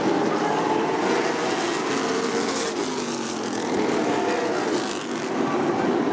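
A pack of late model stock cars racing together on a short oval, several V8 engines at once, their pitch rising and falling as they lift and accelerate through the turns.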